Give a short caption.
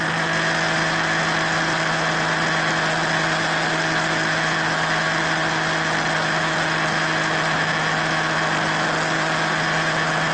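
Motorcycle engine running at a steady cruising speed on the highway, a constant even drone under steady wind and road noise.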